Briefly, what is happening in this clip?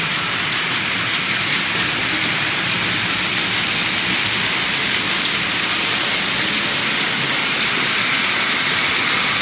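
Several OO gauge model trains running at once.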